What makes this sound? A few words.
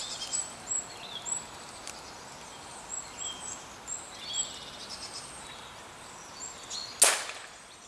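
air rifle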